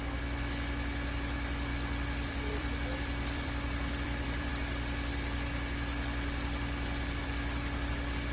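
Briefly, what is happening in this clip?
A steady, unchanging hum with a strong low drone and a few faint high whining tones.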